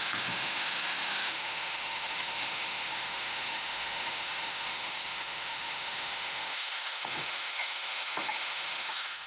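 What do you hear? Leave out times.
Cubes of beef sizzling in a hot frying pan as they are stirred with a wooden spatula. A few knocks and two loud thumps come first.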